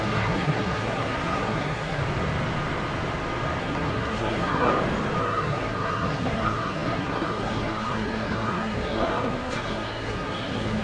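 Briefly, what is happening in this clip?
Boeing 737-700's CFM56 jet engines at takeoff thrust during the takeoff roll and climb-out.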